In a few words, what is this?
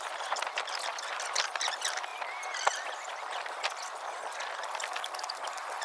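burpees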